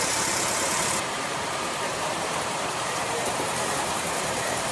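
Vintage Volkswagen Beetles' air-cooled flat-four engines running at low speed as the cars drive slowly past, one after another. The sound changes abruptly about a second in.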